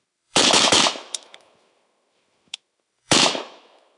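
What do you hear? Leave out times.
Suppressed gunfire from an LMT 12.5-inch SPECWAR mid-gas AR rifle fitted with an Irregular Defense Hesychia SIXK suppressor, heard from a chest-mounted mic on the shooter.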